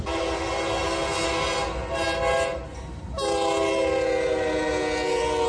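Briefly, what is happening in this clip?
Norfolk Southern diesel freight locomotives passing, sounding their air horns in a chord in a series of long and short blasts over the low rumble of engines and wheels.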